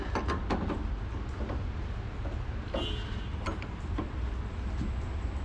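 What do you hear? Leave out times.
Black iron gas pipe and a pipe wrench giving scattered metal knocks, clicks and scrapes as the pipe is turned by hand and threaded into a gas valve. All of it sits over a steady low rumble.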